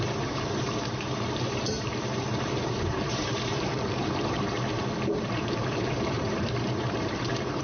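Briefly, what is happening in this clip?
Chicken pieces sizzling as they fry in oil in a steel pot, a steady hiss.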